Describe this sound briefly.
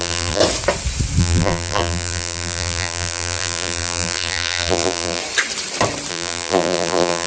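Pad thai noodles and egg frying in a wok: a steady sizzle with a metal spatula scraping and knocking against the pan.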